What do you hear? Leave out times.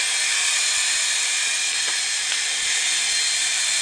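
LS-109 Gyro 3.5-channel RC toy helicopter flying, its small electric motors and spinning rotors giving a steady high-pitched whine that rises and falls a little in pitch now and then.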